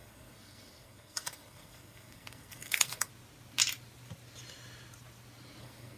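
Small, crisp clicks and crackles from handling a plastic model kit's sticker sheet and parts: a single tap about one and a half seconds in, a quick cluster around three seconds, and one more just before four seconds.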